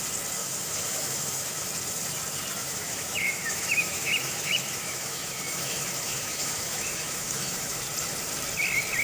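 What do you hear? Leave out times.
Chopped onions and tomatoes sizzling in oil in a pressure cooker, a steady frying hiss.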